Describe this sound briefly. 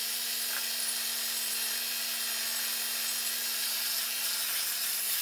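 Small electric belt grinder running steadily while the steel head of a rounding hammer is ground against its abrasive belt: an even hiss over a constant motor hum.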